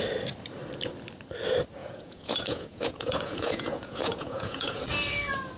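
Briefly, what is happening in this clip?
Eating at a meal.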